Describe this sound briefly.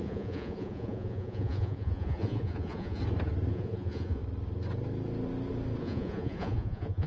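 Polaris RZR XP 1000 side-by-side's twin-cylinder engine working at low speed, revving up and easing off again and again while crawling over rock. Scattered clacks and scrapes of rock against the tires and underbody run under the engine.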